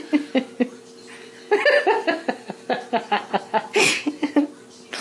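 A person laughing off camera in two runs of quick giggles, with sharp gasping breaths between them. A faint steady hum sits underneath.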